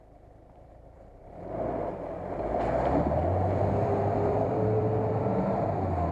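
Lada Niva (VAZ 2121) engine under hard throttle as the 4x4 ploughs into a deep mud hole, with the splash and churn of mud and water from the tyres. It comes in about one and a half seconds in, stays loud, and dies away near the end as the car bogs down in the mud.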